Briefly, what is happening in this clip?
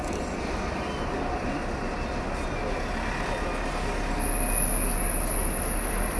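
Busy city street: the low rumble of passing traffic.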